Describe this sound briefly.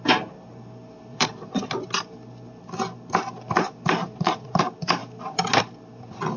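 Kitchen knife chopping celery on a cutting board.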